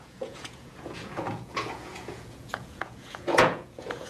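Handling of cards and a small card box close to a handheld microphone: a string of light clicks, taps and rubs, the loudest a longer scrape about three and a half seconds in.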